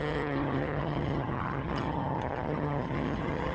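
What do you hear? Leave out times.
Motocross dirt bike engine heard on board, its pitch rising and falling over and over as the rider accelerates up through the gears and backs off for turns, with wind and track noise behind it.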